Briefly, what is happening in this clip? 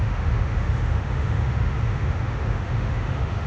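Cabin sound of a rubber-tyred CAF NS-07 metro train pulling out of a station.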